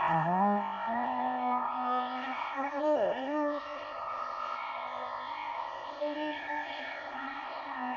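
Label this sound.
warning siren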